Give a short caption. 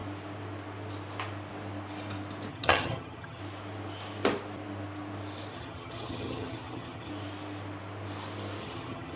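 Drafting tools being handled on pattern paper on a table: short marker and paper rubbing strokes and three sharp knocks as tools are set down.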